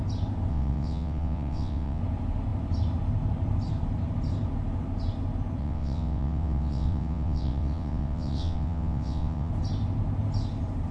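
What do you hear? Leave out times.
Steady hum of distant city traffic, with birds chirping over it.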